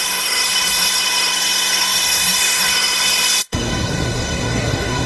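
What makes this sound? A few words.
hum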